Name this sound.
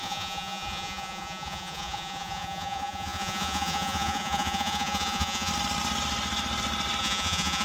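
boat engine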